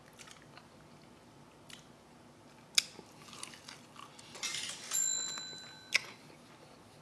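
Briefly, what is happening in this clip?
A person eating chicken wings: wet chewing, lip smacks and small mouth clicks, with a few louder clusters of biting.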